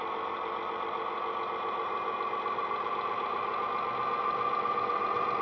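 Model Class 41 Warship's DCC sound decoder playing a recorded MAN L12V diesel engine through its speaker, running under load, its pitch and loudness climbing slowly as the locomotive pulls its train.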